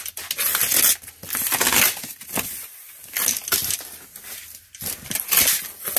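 Cardboard box being opened by hand: the flaps are torn free of their tape and folded back, giving a string of irregular scraping, rustling cardboard noises.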